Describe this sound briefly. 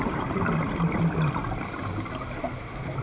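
A scuba diver breathing through a regulator, heard underwater.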